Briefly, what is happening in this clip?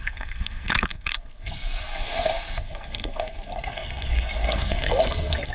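Small sea waves sloshing and splashing against a waterproof action camera at the water's surface. Irregular sharp slaps come over a low rumble of water, with gurgling as the housing dips under now and then.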